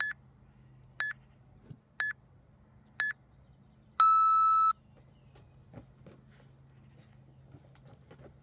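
Interval timer countdown: four short high beeps a second apart, then one longer, lower-pitched beep about four and a half seconds in that signals the start of the work interval. Faint scattered taps follow.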